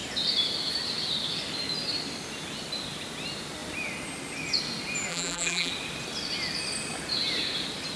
A binaural foldown of an Ambisonic recording from within the safety perimeter at Afrikaburn; the burning of the art piece Pipe Dreams
Northern Cape, South Africa, 2 May 2019